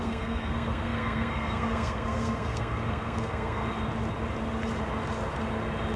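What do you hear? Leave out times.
Distant Union Pacific diesel locomotives, five units, working hard to hold a heavy work train back on a steep grade: a steady low drone with an even hum.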